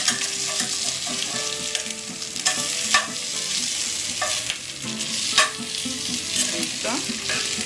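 Slice of turkey searing in pork lard in a frying pan, a steady sizzle. Several sharp clicks and scrapes sound against the pan along the way.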